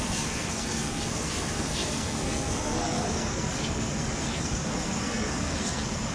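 Steady low outdoor rumble, with a few faint short high chirps or ticks scattered through.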